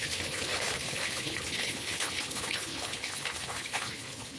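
Food frying in hot oil: a steady sizzle with scattered crackles and pops, one louder pop about two seconds in.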